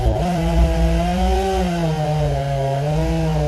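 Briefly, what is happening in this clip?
Gas chainsaw cutting through a pine trunk.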